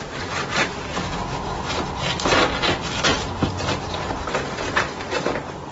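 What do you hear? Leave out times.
Straps and webbing of a Mamaruga Zebulo buckle carrier being handled.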